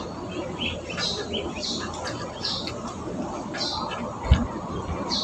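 A bird chirping, short high chirps about seven times, with a single dull low knock a little past halfway.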